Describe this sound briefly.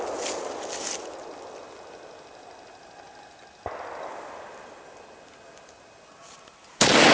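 Three gunshots from hunting guns in a forest.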